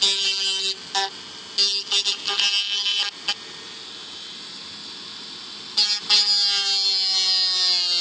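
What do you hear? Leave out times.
Small handheld electric rotary tool whining in repeated bursts as it cuts the glider's fibreglass, switching on and off with a steady lower hum in between.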